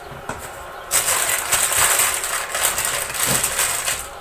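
Rustling and crinkling of a sheet of paper as almond paste is rolled out on it with a rolling pin, starting about a second in and lasting about three seconds.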